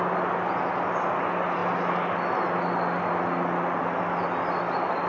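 Steady rumble of distant traffic with a low hum under it, and a few faint bird chirps about halfway through.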